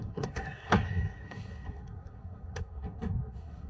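Scattered small clicks and knocks from hands working at a car's rear license-plate recess, fitting a temporary tag, over a low rumble. The loudest knock comes about a second in, and a couple more follow near the end.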